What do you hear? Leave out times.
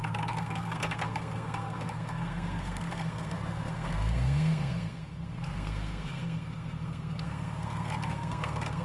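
Lifted Jeep Cherokee XJ's engine running steadily as it crawls out of a snowy, icy hole.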